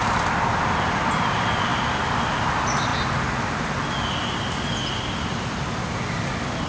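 Rural outdoor ambience: a steady hum of distant road traffic, with faint bird chirps and a faint high note about a second long that recurs every two or three seconds.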